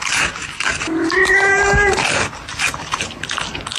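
Siberian husky giving one drawn-out, steady whine lasting about a second, a little over a second in, with short clicks scattered around it.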